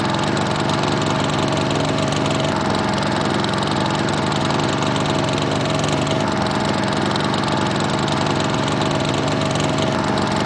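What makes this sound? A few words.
engine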